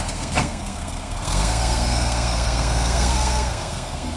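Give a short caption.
Heavy engines of a car crusher and a wheel loader running and revving up and down, with a high whine that rises and falls several times and occasional clanks.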